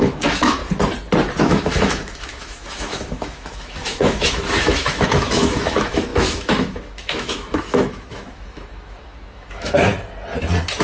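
Cardboard boxes being handled and packed by hand: irregular knocks, scrapes and rustles of cardboard and packing tape. There is a longer rustling stretch about four and a half seconds in and a sharp knock near the end.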